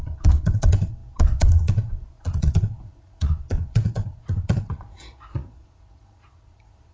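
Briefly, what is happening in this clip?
Computer keyboard typing.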